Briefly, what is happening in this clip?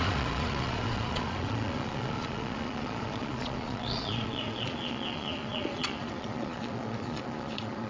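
Eating sounds from instant noodles eaten by hand: small wet clicks and smacks of chewing throughout, over a steady hum.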